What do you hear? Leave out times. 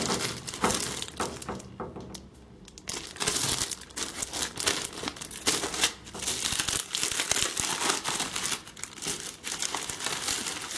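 Clear plastic packaging crinkling and rustling as it is handled and pulled open.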